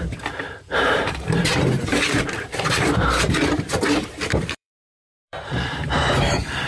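A person breathing hard in short gasps, mixed with scuffling noises of movement in a small room. The sound cuts out completely for under a second about four and a half seconds in.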